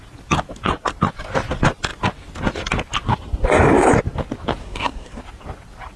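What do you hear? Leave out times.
Close-up eating of braised bone marrow and meat on the bone: wet chewing, lip smacks and sucking, with irregular sharp clicks.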